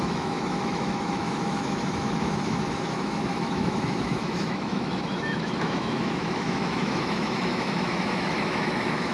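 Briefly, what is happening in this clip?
Heavy truck's diesel engine running steadily to drive the hydraulics of its Fassi F330 truck-mounted knuckle-boom crane during a lift.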